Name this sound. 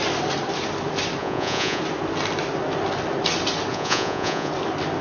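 plastic wrap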